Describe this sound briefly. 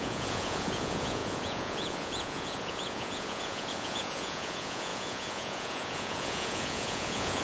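Steady rush of falling water and rain.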